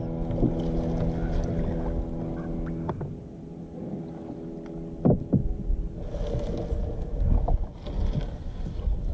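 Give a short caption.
A fishing net is hauled by hand over the side of a wooden boat on the open sea: scattered knocks and rustles against the hull, with wind on the microphone.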